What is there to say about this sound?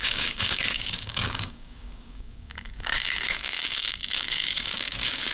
Sound effects > Objects / House appliances
Chips crunching
A pile of chips (or other crunchy objects) being crunched and pressed on